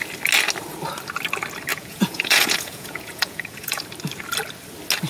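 Hands picking snails out of shallow muddy water: a few irregular short splashes and drips as water runs off the hands and shells.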